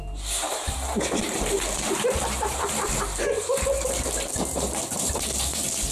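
Cola erupting from a mouth filled with Mentos: a loud fizzing hiss of foam that starts about half a second in, with wet gurgling and gagging from the drinker's throat as he nearly chokes.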